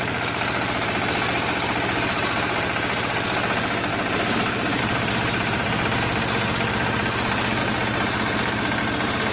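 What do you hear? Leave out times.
Mini rice mill running, belt-driven by a diesel engine: the engine's fast, steady knocking together with the mill's clatter as rice and bran pour through it.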